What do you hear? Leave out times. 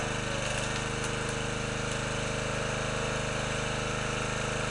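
Small gasoline engine of a hydraulic log splitter running steadily.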